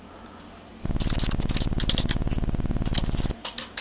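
Computer keyboard typing: a few separate key clicks, then from about a second in to about three and a half seconds in a dense, even run of rapid keystrokes, far faster than normal typing, as when typing is fast-forwarded.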